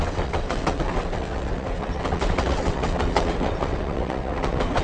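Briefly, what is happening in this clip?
Passenger cars of the steam-hauled American Freedom Train rolling steadily along the track, a continuous rumble with dense clicking of wheels over rail joints, heard from an LP record.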